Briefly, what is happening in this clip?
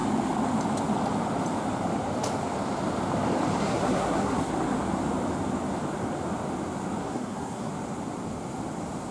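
Street traffic noise: a car passes close by and drives away down a steep hill, its tyre and engine noise swelling and fading over a steady background hum.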